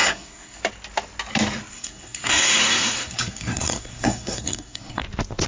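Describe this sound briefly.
Mechanical clicks and stretches of whirring from a Philips VR402 VHS video player's tape mechanism after playback is stopped, mixed with knocks and rubbing as the unit is handled.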